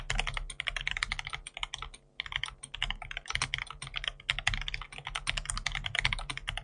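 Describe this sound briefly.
Fast, continuous typing on a TES68 budget mechanical keyboard kit.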